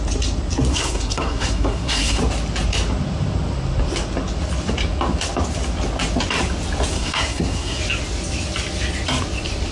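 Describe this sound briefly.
Scattered light clicks, taps and rustles as a small dog moves about and settles inside a plastic pet carrier lined with a pee pad, over a faint low hum.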